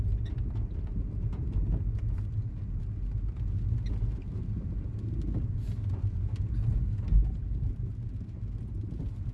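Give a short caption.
A car driving slowly on a wet, rough lane, heard from inside the cabin: a steady low engine and tyre rumble with a few short clicks and knocks.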